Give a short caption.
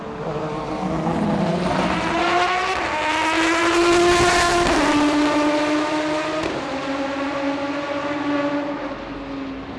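Aston Martin DBR9 GT1 race cars' 6.0-litre V12 engines at racing speed, passing by with the pitch falling as each goes past.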